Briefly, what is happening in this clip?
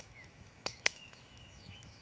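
Wood fire crackling with sharp, irregular pops.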